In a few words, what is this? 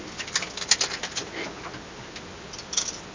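safety razor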